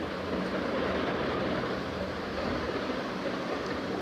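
Steady background noise: an even hiss with a faint low hum beneath it.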